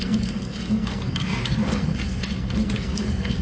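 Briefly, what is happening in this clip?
Irregular small clicks and light taps of hands handling and fitting parts on a 3D-printed plastic microscope body, over a steady low hum.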